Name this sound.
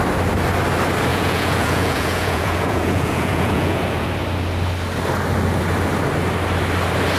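surf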